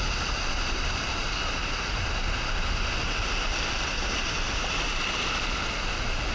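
Ocean surf washing up the beach, a steady rush that swells briefly about five seconds in, with wind rumbling on the microphone.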